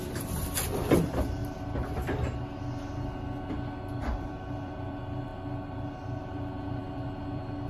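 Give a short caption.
Steady electrical hum inside a 651 series train car standing at a platform, with a few sharp knocks and clicks.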